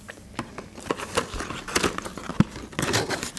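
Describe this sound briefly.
Close-up chewing of a mouthful of food, with wet mouth clicks and smacks.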